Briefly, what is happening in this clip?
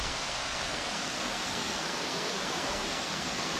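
Bambarakanda Falls, a tall waterfall, giving a steady, even rush of falling water.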